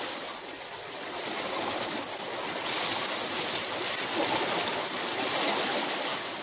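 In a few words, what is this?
waves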